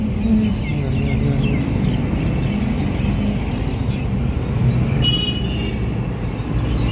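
Road traffic: a steady low rumble of vehicles moving, with a short, high horn toot about five seconds in.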